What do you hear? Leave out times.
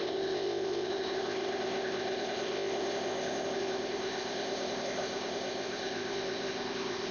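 Benchtop scroll saw running steadily with a constant hum, its reciprocating blade cutting a rough curve through a thin sheet of luan plywood.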